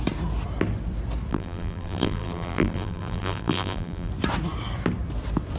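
Tennis ball hit back and forth against a practice wall: a string of sharp pops as the ball meets the racket strings, the wall and the court, often in pairs about half a second apart. A brief scrape comes near the end.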